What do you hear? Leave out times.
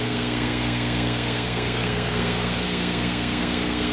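Steady hiss with a low electrical hum underneath: the recording's own background noise.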